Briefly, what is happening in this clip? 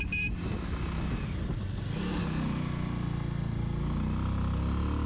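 Bajaj Avenger 180's single-cylinder four-stroke engine running on the move.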